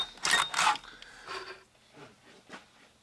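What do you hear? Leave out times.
Hand tools and metal parts clinking and clattering in irregular bunches while a line is worked loose in a car's engine bay.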